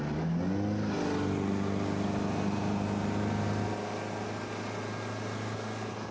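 Speedboat outboard motor revving up over about a second and a half, then running steadily at speed, with a rushing noise of wake and wind.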